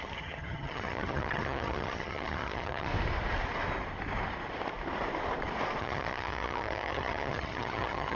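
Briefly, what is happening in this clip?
Skis scraping and hissing over packed, chopped-up snow while wind buffets the microphone, the skier slowing almost to a stop.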